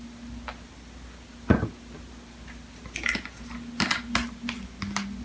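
Handling noise from the phone that is recording: one sharp knock about one and a half seconds in, then a quick run of light clicks and knocks over the last three seconds as the phone is picked up and moved, over a faint steady hum.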